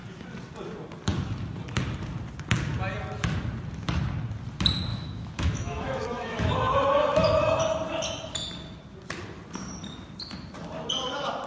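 Basketball bouncing on a hardwood gym floor, with sneakers squeaking and players calling out in a large gym. A loud call comes about halfway through.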